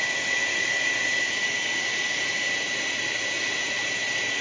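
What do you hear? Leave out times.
Small handheld blow dryer running steadily: a high, steady whine over rushing air, drying wet paint.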